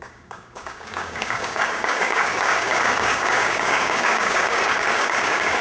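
Audience applause: a few scattered claps at first, swelling within about two seconds into full, steady applause.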